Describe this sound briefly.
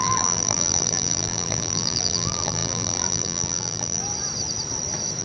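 Forest ambience: a steady high-pitched insect drone.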